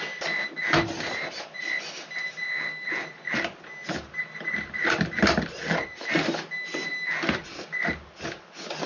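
Mini RC scale crawler driving over an indoor obstacle course: its small electric motor whines in short pulses as the throttle is worked, while the tyres and plastic chassis click and knock against the obstacles, with a few sharper knocks about half a second in and around four and a half seconds in.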